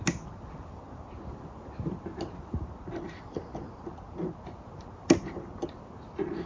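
Small clicks and light handling noise of needle-nose pliers and copper wire worked against the metal contact of a Model A Ford horn. There is a sharp click just after the start and another about five seconds in.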